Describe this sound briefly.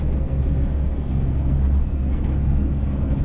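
Motorhome's engine and road noise heard from inside the cab while driving: a steady low drone whose pitch steps up and down as the vehicle slows and speeds up.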